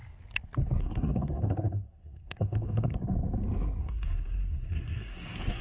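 Stand-up jet ski being crashed, heard from a camera on the craft: a rough, loud low rumble of engine and churning water, with splashes and knocks. The sound drops away at the very start and again for a moment about two seconds in.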